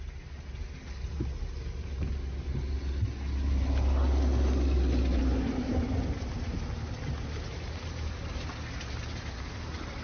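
Low, steady rumble of a car cabin while driving slowly, with a louder rumbling surge about three and a half seconds in that fades over the next two seconds, then steady background noise.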